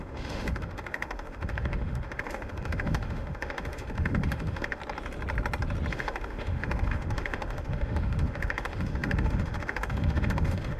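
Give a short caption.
Horse walking a trail, hooves clip-clopping.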